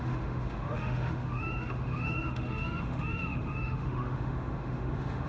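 A bird calls in a quick run of about seven rising-and-falling notes, roughly two a second, over a steady low hum.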